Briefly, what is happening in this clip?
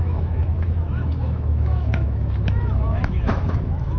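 Voices of players and spectators calling out across a baseball field over a steady low rumble.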